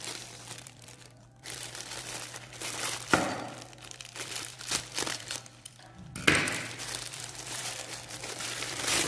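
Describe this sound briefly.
Plastic packaging crinkling and rustling as a mailer bag is handled and an item in a clear plastic bag is pulled out, with several sharper crackles.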